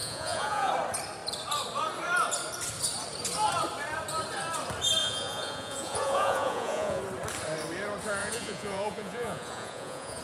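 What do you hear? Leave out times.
A basketball being dribbled and bouncing on a hardwood gym floor during a game, under steady indistinct chatter and calls from players and spectators.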